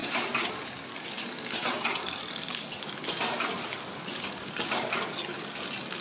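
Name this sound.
packaging machine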